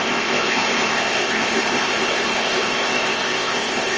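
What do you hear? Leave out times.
Electric mixer grinder running steadily, grinding soaked raw rice in its own soaking water into a smooth batter.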